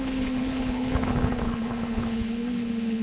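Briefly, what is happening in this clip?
Multirotor drone's electric motors and propellers running with a steady hum, heard up close from its own onboard camera.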